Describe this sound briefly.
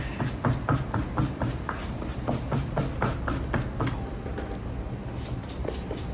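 A brush scrubbing and dabbing glue onto a rubber shoe sole: a quick run of short scratchy strokes and taps.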